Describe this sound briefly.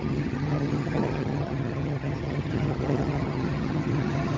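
City street traffic at night.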